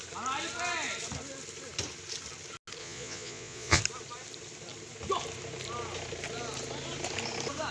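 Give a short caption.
Players shouting and calling to each other during a casual outdoor volleyball game, with the sharp slap of the volleyball being struck a few times.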